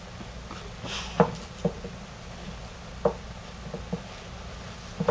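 Tamandua's claws scratching and knocking on a carpet-covered cat tree as it reaches up and climbs: a brief scrape about a second in, then a handful of scattered knocks.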